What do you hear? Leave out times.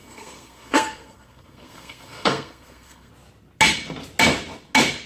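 Hammer blows on metal suspension parts: two single strikes.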